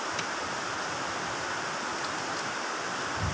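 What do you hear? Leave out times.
Hydraulic bottle jack being pumped by its handle to raise a forklift reach truck's leg, giving many light irregular metallic clicks over a steady hiss.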